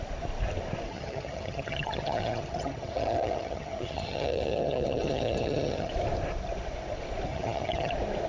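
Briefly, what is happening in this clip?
Muffled water sloshing and gurgling heard through an action camera's waterproof housing as it moves at and under the surface of a pool.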